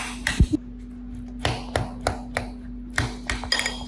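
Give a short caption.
Metal spoon striking and mashing muskmelon in a ceramic bowl.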